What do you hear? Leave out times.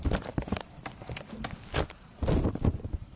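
Sharp knocks and clatters in a small fishing boat as a hook longline and its catch are hauled aboard.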